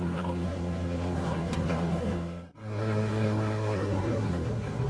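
Engine running steadily in a low, even drone. About two and a half seconds in the sound drops out for an instant and comes back as a similar steady engine drone at a slightly different pitch.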